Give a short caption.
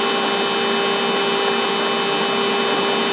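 Steady electrical hum from the recording, a set of constant tones at several pitches over faint hiss.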